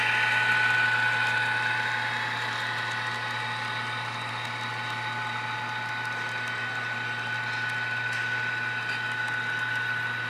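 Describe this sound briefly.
HO scale model freight train running: a steady hum with a high whine from the Northern Pacific SD50 and Santa Fe Dash 9 model diesels and their cars.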